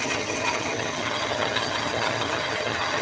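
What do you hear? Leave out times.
Milling machine running steadily.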